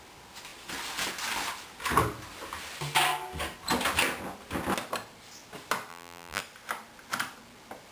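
An Indesit front-loading washing machine being loaded: rustling and knocks as the cloth bag goes into the drum and the door is pushed shut. Then a run of sharp clicks as the programme dial is turned round its settings.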